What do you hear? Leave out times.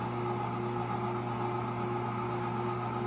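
Cabela's Carnivore #22 electric meat grinder running steadily under load as it grinds cooked chicken giblets, a constant motor hum.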